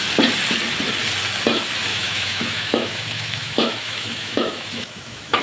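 Ground spice paste with bay leaves and lemongrass sizzling in hot oil in a wok, sautéed until fragrant, while a metal spatula stirs it and scrapes and clacks against the pan roughly once a second.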